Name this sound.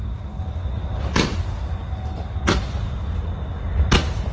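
firework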